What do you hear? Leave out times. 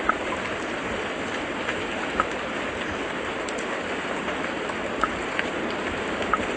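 Water-sounds ambience of a Samsung QLED TV's Ambient Mode 'Water' scene.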